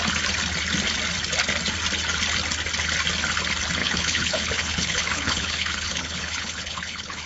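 Water from a small garden fountain splashing and trickling steadily over its rim, fading out over the last couple of seconds.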